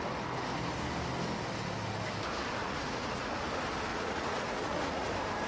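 Steady street traffic noise, an even hum and hiss without breaks.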